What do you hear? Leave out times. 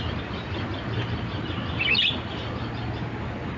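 Lovebirds calling with short, high chirps, one at a time.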